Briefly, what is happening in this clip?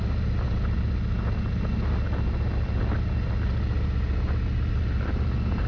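Bagger motorcycle engine pulling away from a stop.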